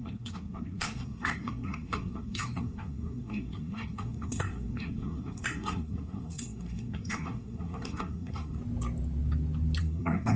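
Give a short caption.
Close-miked chewing of sushi, with many small wet mouth clicks and smacks over a faint steady low hum.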